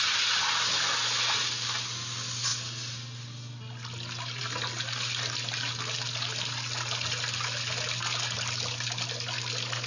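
Hot silicon-bronze sculpture quenched in a water barrel after an annealing heat: a loud hiss for about four seconds, then water trickling and dripping as the piece is lifted out and drains.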